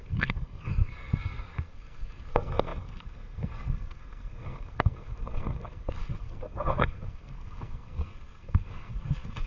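Water splashing and sloshing around a camera at the waterline, with irregular knocks against a swamped boat's hull and wind buffeting the microphone.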